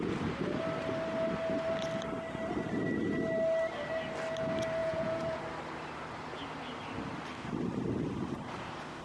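A horn or siren sounding one long steady note for about five seconds, with a short break near the middle. Under it runs a low rumble of wind on the microphone and distant traffic.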